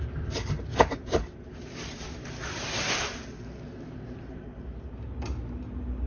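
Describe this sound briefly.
Kitchen knife chopping green onions on a wooden cutting board.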